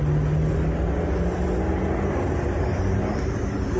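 An engine running: a steady low rumble with a tone that rises slightly in pitch.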